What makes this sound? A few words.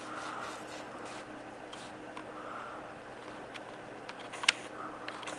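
handling noise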